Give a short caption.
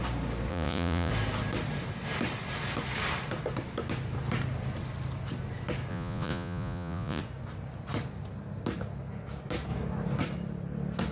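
A basketball dribbled on a concrete slab.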